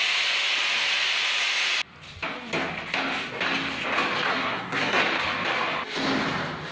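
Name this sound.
metal shelving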